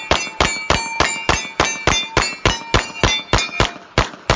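9mm 2011 pistol fired in a rapid string at steel plates, about four shots a second, each hit making the steel ring. The shots come slightly slower near the end.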